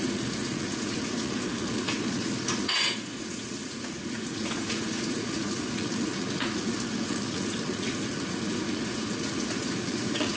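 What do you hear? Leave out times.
Korean scallion-and-squid pancake frying in a nonstick pan with a steady sizzle.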